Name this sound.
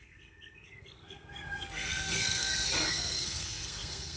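duckling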